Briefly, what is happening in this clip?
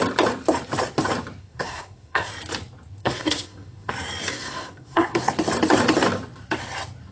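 Hand mixing thick urad dal batter with semolina in a stainless steel plate: fingers rubbing and scraping the batter against the metal in quick, irregular strokes with short pauses.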